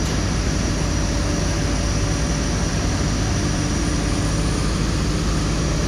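Steady drone of airliner ramp machinery next to a parked Airbus A330-900neo: a constant rush with a few steady hum tones, unchanging throughout.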